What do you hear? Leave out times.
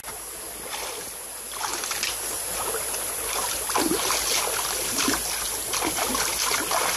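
Shallow stream running.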